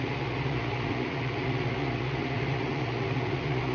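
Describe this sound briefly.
Steady, low machine hum that never changes.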